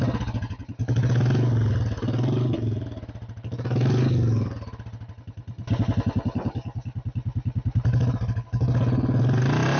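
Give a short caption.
Royal Enfield Classic 350's single-cylinder engine, breathing through a free-flow C-bend pipe and an aftermarket replica silencer, idling with an even thump and revved in a series of throttle blips.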